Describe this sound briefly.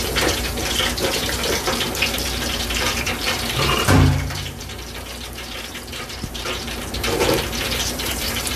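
Breaded catfish fillets sizzling and crackling in hot oil in an electric deep fryer, with light scrapes of a spatula on the wire basket.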